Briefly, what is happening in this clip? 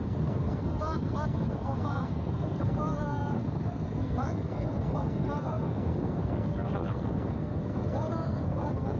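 Wind buffeting the microphone on a moving motorcycle, a steady dense rush that runs throughout. A man's voice breaks through it in short snatches.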